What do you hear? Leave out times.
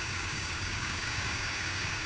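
Kawasaki KLR650 single-cylinder motorcycle riding at a steady road speed, its engine running under a loud, steady rush of wind over the camera.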